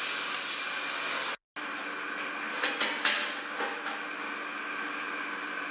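Steady hum and hiss of winery cellar machinery running. The sound cuts out for a moment after about a second and a half, and a few clanks follow about a second later.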